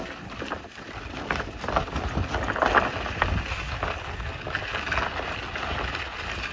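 Wind buffeting the microphone with a steady low rumble, over irregular crunching footsteps on a dry grassy dirt trail.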